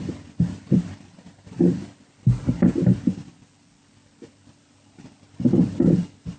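Scattered knocks and taps of small hand tools (soldering iron, tweezers, solder wire) being picked up and set down on a wooden tabletop, the loudest about two and a half seconds in, over a faint steady low hum.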